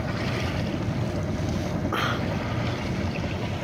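Steady low outdoor background noise at the waterside, with one brief short sound about two seconds in.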